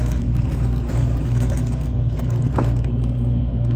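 Steady low rumbling hum in the background, with faint crinkling of plastic wrap and paper as packs of yarn are handled and taken from a paper bag.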